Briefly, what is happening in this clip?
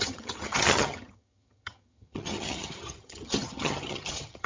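Plastic instant-noodle packets crinkling and rustling as they are handled and stacked.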